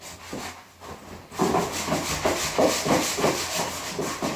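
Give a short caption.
Hand sanding of dried drywall joint compound on a wall.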